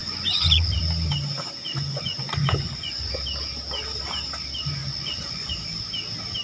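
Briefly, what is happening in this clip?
Night insects: a steady high-pitched drone with a fast, even train of cricket chirps beneath it, broken by a few faint clicks.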